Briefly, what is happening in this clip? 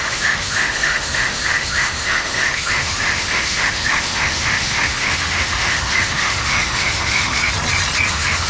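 A grooming bathing-system hose spraying through a nozzle held against a wet dog's coat: a steady rushing hiss of water, with a low hum beneath it.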